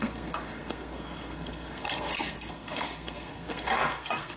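Chopsticks clicking and scraping against plates and bowls as two people eat a meal, in scattered short clinks, with a louder cluster about four seconds in.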